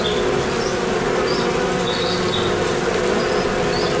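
A swarm of honeybees clustered on a branch, humming steadily.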